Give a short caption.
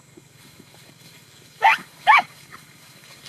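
Beagle barking: a faint short yelp.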